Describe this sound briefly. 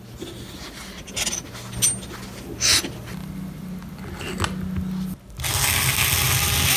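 Power drill spinning a brass washer on a bolt against sandpaper.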